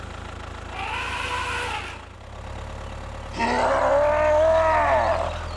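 Steady low engine hum under two drawn-out cow moos: a shorter, higher one about a second in, and a longer, louder, lower one that swells and falls away in the second half.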